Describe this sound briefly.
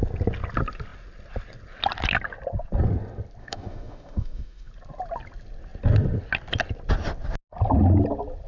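Water gurgling and bubbling around an underwater camera, with irregular muffled knocks and clicks.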